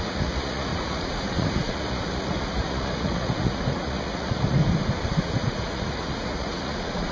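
Steady surf washing in on the beach, with wind gusting on the microphone about halfway through.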